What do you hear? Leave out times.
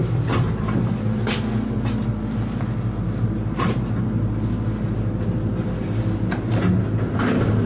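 Elevator car running, with a steady low hum and scattered knocks and rattles.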